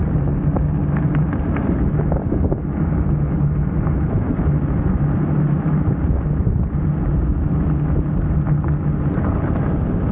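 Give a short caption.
Wind noise on the microphone and tyre noise on a wet road from a moving fat-tyred electric scooter towing a dog trailer, with a steady low hum underneath.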